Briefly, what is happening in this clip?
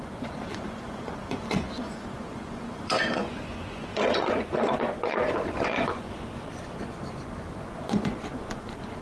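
A wooden skull being carved by hand: short scraping and cutting strokes of a carving tool on the wood, coming in clusters.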